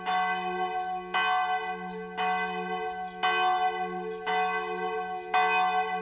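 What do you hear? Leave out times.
The campanone, the largest church bell, swinging full circle in a 'distesa' peal.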